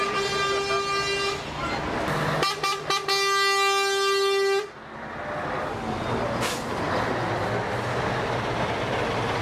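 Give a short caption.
A line of trucks driving slowly past, honking.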